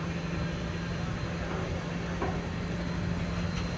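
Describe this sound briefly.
A railroad turntable turning a 4-6-0 steam locomotive: a steady low hum over a rumbling mechanical noise, with a few faint clicks.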